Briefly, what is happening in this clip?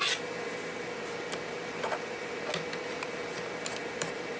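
Scattered light plastic clicks and taps as the laptop's main battery and case are handled and pried at.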